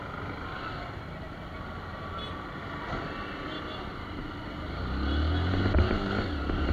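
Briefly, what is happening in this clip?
Hero Impulse motorcycle's single-cylinder engine running, with road and wind noise, while riding in traffic.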